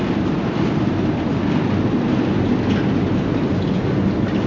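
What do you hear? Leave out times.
Steady mechanical rumble and whir of rooftop air-conditioning units and their fans running, even in level throughout.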